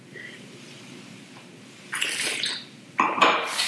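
A person tasting red wine from a glass: two short, airy draws of breath and wine, about a second apart, the second louder.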